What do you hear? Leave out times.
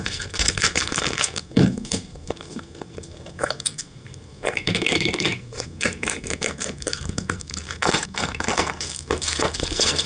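Glass food-storage containers and their lids being handled, set down and stacked, making many sharp clicks and knocks.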